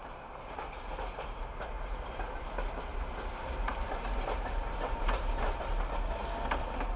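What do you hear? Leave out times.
A Tatra T3 tram set passing close by on curved track, its wheels clicking and knocking over rail joints and points as it comes nearer.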